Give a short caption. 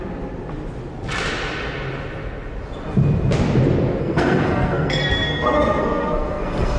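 Repeated thuds and knocks echoing in a large hall, over voices.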